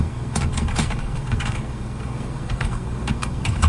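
Typing on a computer keyboard: faint, irregular key clicks in short runs, with a quieter gap in the middle.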